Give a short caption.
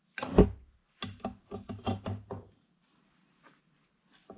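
Steel parts of a 1968 VW Beetle pedal cluster clicking and knocking as they are fitted together by hand: a string of separate clicks and knocks.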